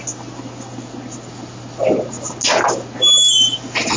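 A quiet room with a low steady hum and a few faint clicks, then a brief high-pitched squeak a little past three seconds in.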